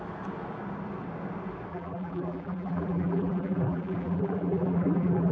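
Fighter jet engine rumbling overhead, growing steadily louder from about halfway through as the jet approaches.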